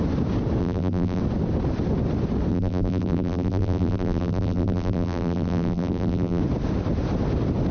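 Steady road and wind noise of a car driving at highway speed: an even low rush with no distinct engine note or other events.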